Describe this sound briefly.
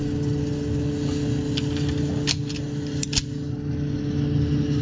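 Steady mechanical hum of an indoor shooting range's ventilation system.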